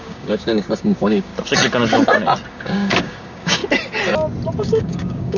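Several voices calling out and chattering in short bursts, with a few sharp knocks in between and a steady low hum underneath.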